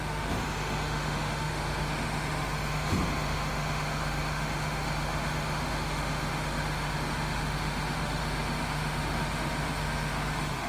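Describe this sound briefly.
Fire truck's diesel engine idling steadily.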